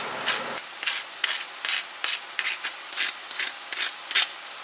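Fork tines pressing into the crust of a freshly fried aloo tikki (potato patty), giving faint, irregular crisp crackles about three a second that show how crispy the fried crust is.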